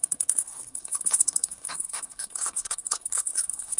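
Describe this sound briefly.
Bats chattering: rapid runs of high-pitched squeaks and clicks.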